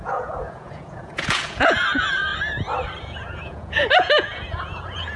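A sharp crack about a second in as a woman goes over with a white plastic lawn chair. It is followed by people laughing and shrieking, loudest around three and a half seconds in.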